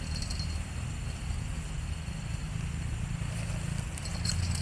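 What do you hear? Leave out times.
Riverside ambience: a steady low rumble.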